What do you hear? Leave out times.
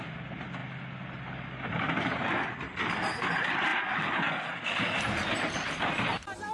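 A tipper truck's diesel engine runs with a steady low hum as the loaded trailer body is raised.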